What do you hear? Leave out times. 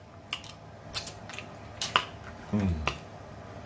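Close-up eating sounds from snow crab legs: scattered sharp clicks and cracks of shell and wet mouth smacks as meat is picked and sucked from the legs.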